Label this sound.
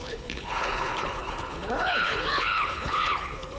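volleyball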